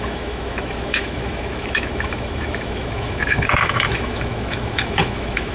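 Small metal parts of a spinning reel clicking and clinking as they are handled and a bearing is fitted back into the reel: a few single ticks, with a short cluster of rattling clicks about three and a half seconds in, the loudest.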